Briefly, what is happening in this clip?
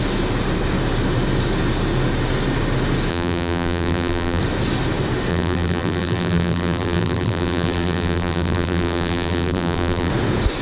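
Steady, loud machinery rumble and hiss with a low hum, the running noise of heavy equipment in the turbine hall.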